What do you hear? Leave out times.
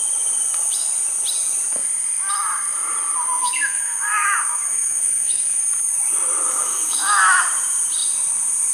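A crow cawing.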